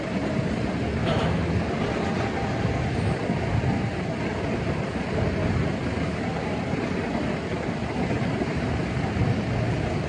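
Freight train boxcars rolling past at a grade crossing: a steady rumble of steel wheels on the rails, with a short sharp clank about a second in.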